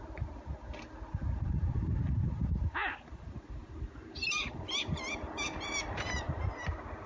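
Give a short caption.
Wind buffeting the microphone throughout.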